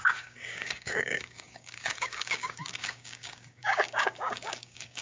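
Thin plastic snack-cake wrapper crinkling and crackling in rapid irregular bursts as a beagle licks and tugs at it. Short high-pitched vocal sounds break in near the start, the loudest moment, and again about three and a half seconds in.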